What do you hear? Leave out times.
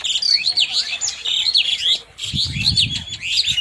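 Many small birds chirping, with short, sharp calls overlapping thickly and without pause.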